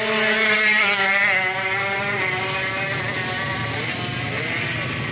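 Drag-race motorcycle accelerating hard down the strip and passing close by, loudest about a second in, its engine note then carrying on further away. From about four seconds in, another motorcycle engine is revved in short blips.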